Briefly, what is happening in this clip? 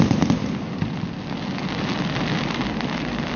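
Aerial firework shells bursting.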